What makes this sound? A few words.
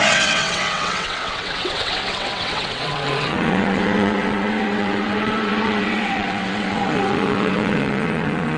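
car engine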